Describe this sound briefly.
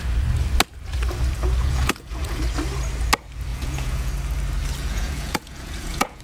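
Hatchet blade chopping into an animal's hoofed foot on a wooden chopping block.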